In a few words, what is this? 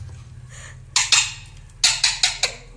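parakeet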